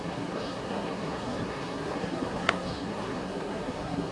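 Outdoor ambience dominated by steady wind rushing over the microphone, with faint distant crowd voices and a single sharp click a little past the middle.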